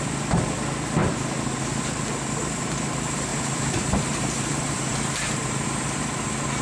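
Small engine of a hydraulic rescue-tool power unit running steadily, with a few brief knocks of metal on the car.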